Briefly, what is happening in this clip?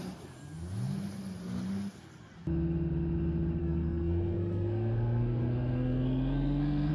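A diesel pickup truck revs and launches down a dirt drag strip.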